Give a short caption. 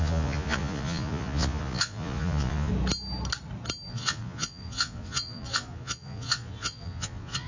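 Zippo lighter lid flicked open and snapped shut again and again.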